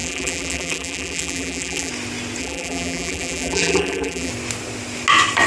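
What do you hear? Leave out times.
Mustard seeds and urad dal frying in a little oil in a nonstick pan for a tempering: a faint sizzle with scattered small crackles.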